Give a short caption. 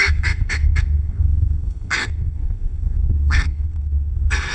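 Mallard duck call blown in loud runs of quacks.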